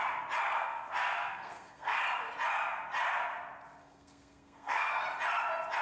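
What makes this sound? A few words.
dog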